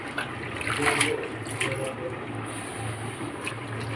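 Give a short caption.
Water running steadily from a kitchen tap, with a few knocks and clatters.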